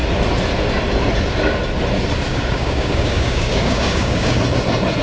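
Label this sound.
freight train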